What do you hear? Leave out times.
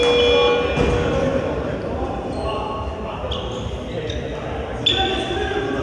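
Indoor gymnasium ambience: scattered voices, basketballs bouncing on the hardwood court and short high squeaks.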